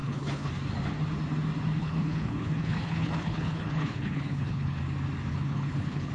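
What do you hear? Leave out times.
Komatsu PC360LC excavator's diesel engine running steadily, its note dipping and rising slightly in pitch now and then, with a few faint knocks.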